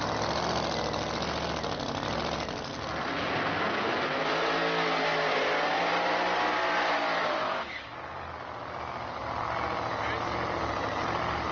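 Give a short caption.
Supercharged V8 of a blown Mustang drag car running at low revs.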